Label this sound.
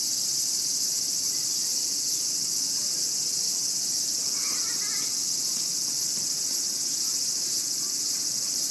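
insects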